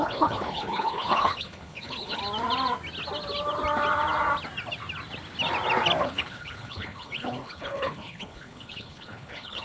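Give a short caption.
Mother hen clucking to her chicks in short, repeated calls, with the chicks cheeping around her.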